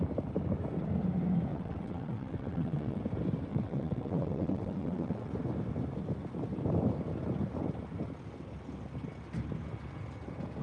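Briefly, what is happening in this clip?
Wind gusting on the microphone over the low, steady idle of a semi truck's diesel engine.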